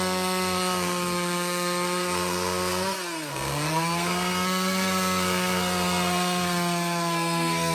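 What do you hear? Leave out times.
Stihl MS 381 two-stroke chainsaw ripping angico preto hardwood into boards, running steadily under load.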